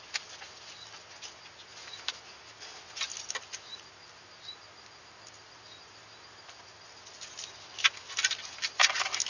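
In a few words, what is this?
wiring handling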